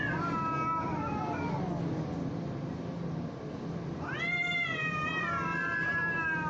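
Two domestic cats in a standoff, yowling: a long drawn-out yowl that rises and then falls in pitch, a second long wavering yowl starting about four and a half seconds in, and a third beginning right at the end. These are the threat yowls cats trade before a fight.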